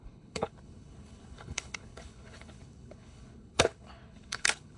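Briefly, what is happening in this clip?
Meat cleaver chopping a goat's head on a wooden board, hacking through the skull. Irregular, sharp chops, some loud and some light, with short runs of quick strokes.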